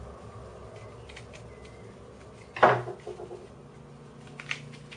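3D-printed plastic puzzle pieces being handled on a wooden tabletop: one sharp clack about three seconds in, then a few light clicks.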